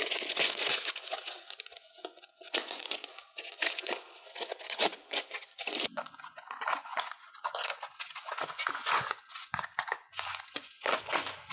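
Plastic mailing bag and taped bubble-wrap packaging being torn open and crinkled by hand: a steady run of irregular rips and crackles.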